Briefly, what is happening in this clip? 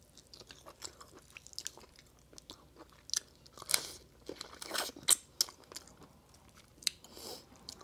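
Close-up eating sounds of cooked lobster: sharp clicks and crackling as the shell and body are picked apart by hand, with chewing and wet mouth sounds.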